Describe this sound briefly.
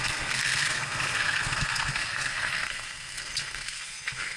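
Mountain bike riding fast down a dirt singletrack: tyres rolling over the dirt and the bike rattling.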